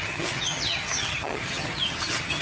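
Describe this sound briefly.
Birds chirping in a rapid, continuous chatter.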